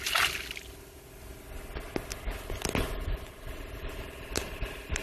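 Handling noise in a small boat: two short rustles near the start, then a few sharp knocks, the loudest about two and a half seconds in, over a low rumble.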